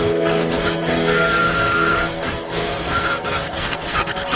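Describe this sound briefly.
A hand-held turning tool cutting the surface of a cedar goblet blank spinning on a wood lathe: a steady rasping hiss.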